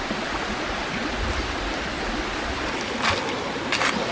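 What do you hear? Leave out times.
Shallow stream running steadily over rocks.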